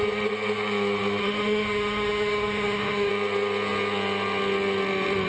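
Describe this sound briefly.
A tricopter's three motors and propellers droning steadily, heard through its onboard camera.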